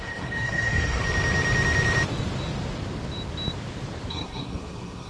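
DJI drone remote controller sounding a steady high warning tone, which cuts off about two seconds in, followed by a few short, higher beeps, over a low rushing background. The alarm is a flight warning: the drone is stuck far out over the sea, reporting high wind and interference, and will not return.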